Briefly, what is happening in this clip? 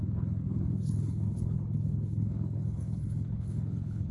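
A steady low mechanical rumble that slowly fades.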